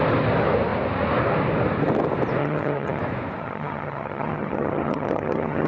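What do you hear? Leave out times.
Avro Vulcan XH558's four Rolls-Royce Olympus turbojets in flight.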